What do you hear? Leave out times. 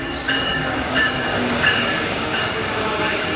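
Amtrak Northeast Regional train, an ACS-64 electric locomotive hauling Amfleet coaches, rolling slowly into the station alongside the platform: a loud, steady rumble of wheels on rail with short high wheel squeals coming and going.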